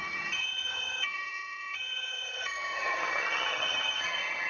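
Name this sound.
fire truck siren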